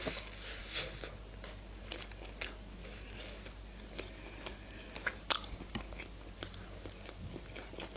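A bite into a McChicken burger, then chewing with scattered soft crunches.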